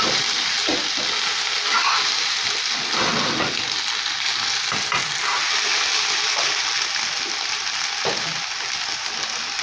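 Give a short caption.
Egg omelette with onion and tomato frying in oil in a pan: a steady sizzle that slowly fades, with occasional scrapes and taps of a spatula against the pan.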